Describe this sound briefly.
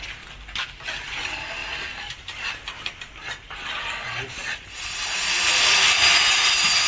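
Scraping and tapping of masonry hand work.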